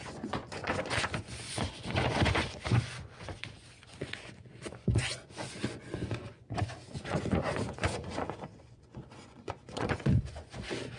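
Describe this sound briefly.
Sheets of paper being torn in half by hand, with the sheets rustling and sliding against each other between tears: an irregular run of short and longer scratchy rips.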